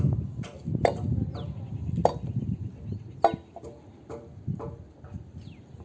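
Hammer blows on wooden planks: sharp knocks at uneven intervals, about one a second, as boards are nailed up for roof slab centering.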